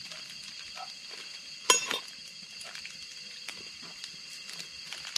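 Night chorus of frogs and insects, a steady high-pitched shrill with scattered calls. One sharp clink stands out about two seconds in.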